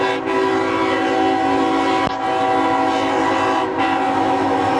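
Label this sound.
train horn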